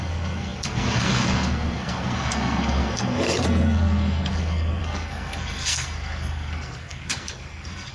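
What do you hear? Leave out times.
Eating by hand: fingers working rice on a plate and chewing, with scattered clicks and mouth smacks.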